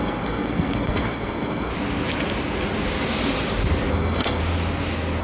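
USB flash drive being handled and pushed into a Lightning OTG adapter: a few light plastic clicks, then a sharp click about four seconds in as the plug seats in the socket.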